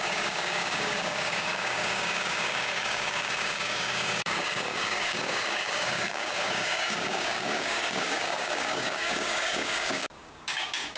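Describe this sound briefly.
Electric hand mixer running steadily, its beaters whipping cream in a plastic bowl.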